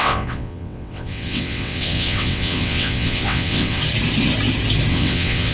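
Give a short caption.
Kitchen sink faucet running steadily while an orange bell pepper is rinsed under it.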